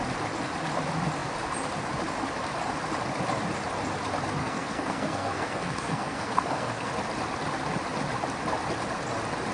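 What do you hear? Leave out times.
Shallow rocky stream: water flowing steadily over and between stones, with a constant rushing sound.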